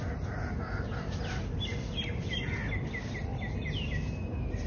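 Dry sand-cement and dirt crumbles being poured and pressed by hand, giving a soft gritty crumbling over a steady low rumble. In the middle a bird chirps a quick run of about ten short notes, roughly five a second, for about two seconds.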